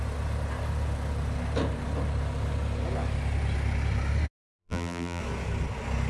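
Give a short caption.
Diesel engine of a crane truck running steadily with a low rumble while a mini excavator is loaded onto its tilted bed.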